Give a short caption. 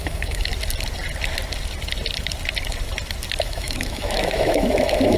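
Underwater sound heard through a submerged camera: muffled water movement with a steady crackle of many tiny clicks.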